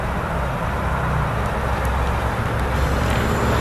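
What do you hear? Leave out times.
CSX diesel locomotives approaching at low speed: a steady low engine rumble that swells slightly as they draw nearer.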